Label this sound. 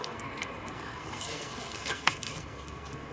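handling clicks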